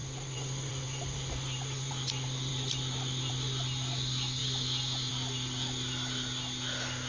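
Night chorus of crickets, a steady high trilling, over a low steady hum. Two short sharp clicks come a little under two and a half seconds in and again just after.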